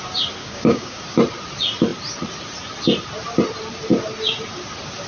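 Marker pen writing on a whiteboard, faint: sharp taps of the tip against the board about every half second, with short high squeaks of the felt tip between them.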